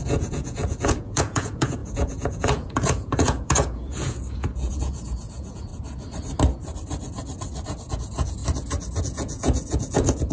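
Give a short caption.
A pointed wooden stick scraping and rubbing grey residue off a circuit board, in irregular scratchy strokes with small clicks.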